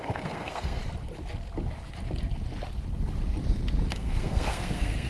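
Wind buffeting the microphone as a low, fluttering rumble that starts about half a second in, with choppy lake water slapping against a kayak hull and a few sharp taps.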